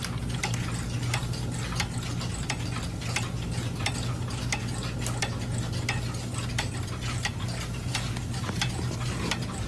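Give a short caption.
Howard Miller Lewis wall clock ticking steadily, its pendulum movement beating evenly over a low steady hum.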